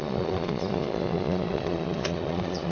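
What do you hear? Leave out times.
Icon i60L electric golf cart driving along a street: a steady rush of tyre and wind noise, with a faint whine that slowly falls in pitch.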